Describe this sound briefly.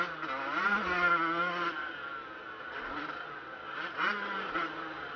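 Yamaha YZ125 two-stroke motocross engine heard from the rider's helmet, revving up and dropping back again and again as the throttle is opened and shut, with a few brief dips in revs between long loud pulls.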